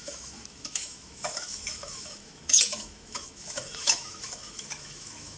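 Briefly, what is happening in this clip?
Wire whisk stirring a thick semolina batter in a bowl by hand: faint, irregular clicks and scrapes as the wires strike the bowl.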